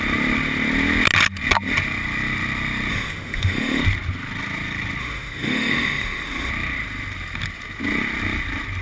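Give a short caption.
Enduro dirt bike engine running on a rough trail, its revs rising and falling as the rider works the throttle, heard from a camera mounted on the bike. A few sharp knocks cut through as the bike is jolted over bumps.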